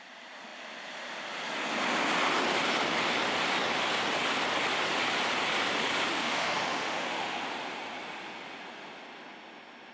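E2 series Shinkansen train passing through the station at high speed without stopping: a rushing noise that swells over about three seconds, stays loud for about five, then fades away as the train leaves.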